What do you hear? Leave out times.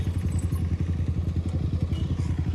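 Sport motorcycle engines idling close by as the bikes pull up and stop, a loud steady low exhaust note with fast even pulses.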